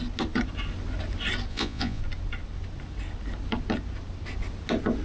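Bambu Lab P1S control-panel buttons clicking as they are pressed to navigate the printer's menu: about ten short, sharp clicks at irregular intervals, some in quick pairs, over a faint steady low hum.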